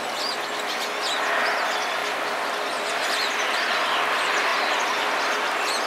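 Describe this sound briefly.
A flock of pine siskins twittering in many short, high chirps. Underneath is a steady hiss of road traffic that swells and fades.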